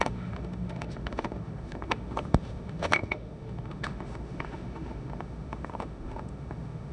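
Siberian husky gnawing a bone: irregular clicks and cracks of teeth on the bone, the loudest about two to three seconds in.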